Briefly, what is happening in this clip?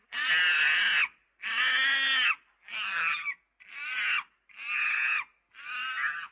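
Chimpanzee calling.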